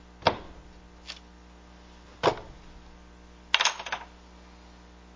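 A small hand tool knocking and clattering on a wooden work board: two sharp knocks about two seconds apart with a fainter one between, then a quick rattle of several clicks about three seconds in.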